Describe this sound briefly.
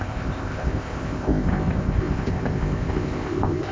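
Diesel engine of a loaded Tata tractor-trailer truck running as the truck rolls slowly past close by, a steady low rumble.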